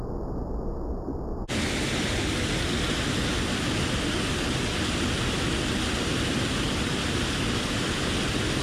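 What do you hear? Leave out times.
Steady rushing roar of a waterfall pouring over a rock ledge into a churning pool.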